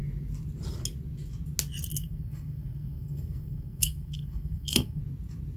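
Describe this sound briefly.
A few short, faint clicks and taps.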